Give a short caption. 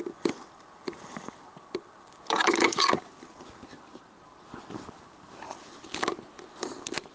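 Footsteps in rubber boots wading through shallow water and mud, splashing and sloshing at an uneven pace.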